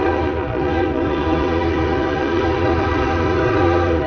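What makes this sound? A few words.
train horn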